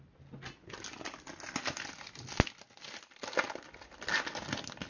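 Foil packet of Panini Champions League 2011/12 trading cards crinkling as it is handled and torn open, with one sharp snap about two and a half seconds in.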